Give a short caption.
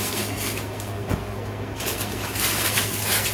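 Rustling and knocking of frozen food bags being rummaged through in a freezer, over a steady low hum.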